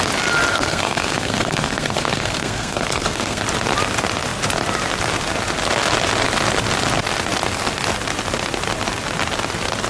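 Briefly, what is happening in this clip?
Heavy rain falling on the sea: a steady hiss dense with sharp ticks of individual drops.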